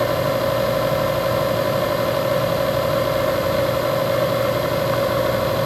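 A steady mechanical hum that holds the same pitch and level throughout, with a faint high whine over it. A light click comes near the end.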